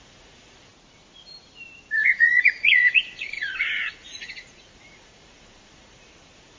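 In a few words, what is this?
bird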